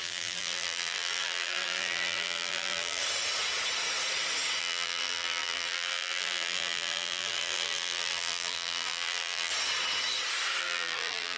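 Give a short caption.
Angle grinder spinning up and grinding on the metal of an aftermarket trailing arm, opening up the mount because the bushing is too tight to fit.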